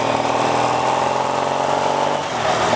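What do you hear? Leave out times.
Motorcycle engine running under way, heard from on the bike over steady wind and road noise. The engine note drifts in pitch with speed.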